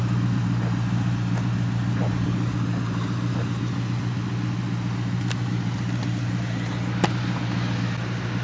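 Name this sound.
car exhaust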